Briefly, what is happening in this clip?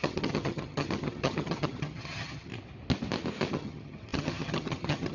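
Aerial fireworks display: shells bursting and crackling in a dense, near-continuous barrage of bangs.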